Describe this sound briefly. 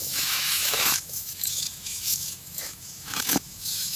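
Compressed baking soda blocks and loose powder crumbled and crushed between the fingers: soft crunches and powdery rustles in short, uneven bursts.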